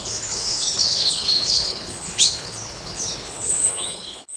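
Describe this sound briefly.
Small woodland songbirds chirping and singing over quiet forest ambience.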